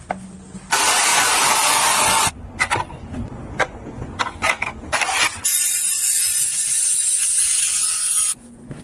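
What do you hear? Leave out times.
A string of short handling sounds from plastic household gadgets.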